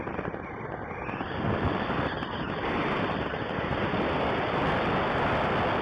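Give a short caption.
Loud wind rush over the onboard camera microphone of a flying RC plane, swelling and dipping as the plane manoeuvres.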